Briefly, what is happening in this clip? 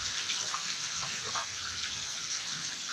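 Steady rain falling and dripping into standing floodwater: a continuous hiss with many small splashes throughout.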